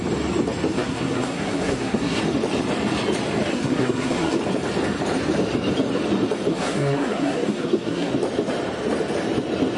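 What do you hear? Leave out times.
Pakistan Railways express passenger coaches running past at speed: a steady, loud rumble of wheels on the rails.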